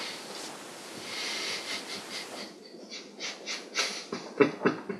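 A man's stifled laughter: breathy exhales that build into a run of short, louder puffs of laughter in the last couple of seconds.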